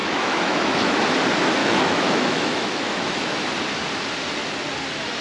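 Sea surf: a wave breaking and washing up the beach, swelling to its loudest about one and a half seconds in and then easing off.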